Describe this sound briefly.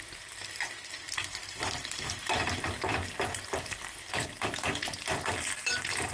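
Eggs frying in hot oil in a steel pan, sizzling and crackling with sharp pops and spits, while a metal spoon moves through the pan.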